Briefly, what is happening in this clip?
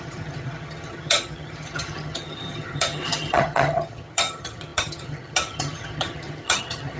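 Metal spoon clinking against a glass mixing bowl while stirring thick sauce, a string of sharp, irregular clinks.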